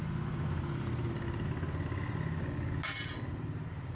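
A steady low rumble, like a motor running nearby, fills the background. About three seconds in, galvanized steel electrical boxes clink once against each other with a brief metallic clatter.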